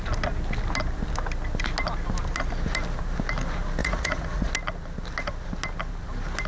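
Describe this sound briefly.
Handling noise from a gun-mounted camera carried on the move.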